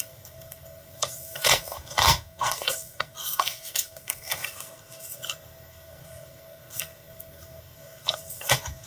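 Letter punch board being pressed to punch letters out of card: two pairs of sharp clacks, about a second in and again near the end, with lighter paper rustles and taps between.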